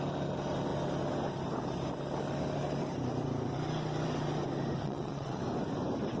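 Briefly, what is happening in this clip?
ATV engine running under way, a steady drone whose pitch shifts a little up and down with the throttle.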